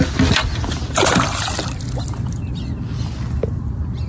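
Duck decoys splashing into water as they are set out from a pirogue: a few sharp splashes and sloshes in the first second and a half, then low, quieter water noise.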